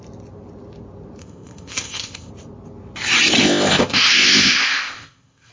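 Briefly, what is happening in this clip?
Kitchen food-prep handling sounds.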